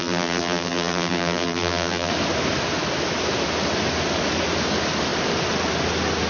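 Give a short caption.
Creek water rushing and splashing over shallow cascades on layered rock ledges.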